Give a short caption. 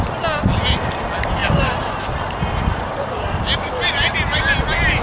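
Wind buffeting the microphone in uneven low thumps, with faint distant voices.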